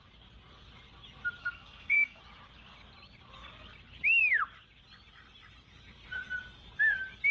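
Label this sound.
ducklings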